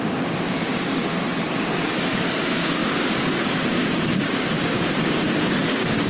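Storm wind and rain heard through a window as a steady rushing hiss, slowly building a little toward the end.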